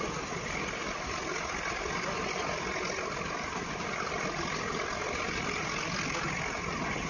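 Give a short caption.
Nilgiri Mountain Railway toy train running, a steady, even noise of the moving train with no separate knocks or beats standing out.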